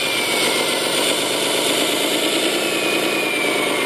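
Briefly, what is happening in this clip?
Radio-controlled Komatsu WA600-6 model wheel loader running: a steady engine-like drone that dips and picks up again with the throttle, over a thin high whine that glides up and down as it drives.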